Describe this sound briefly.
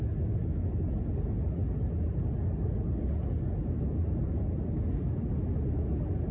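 Airbus A321 jet engines at takeoff thrust, with runway rumble, heard inside the passenger cabin: a loud, steady, deep noise during the takeoff run and climb-out.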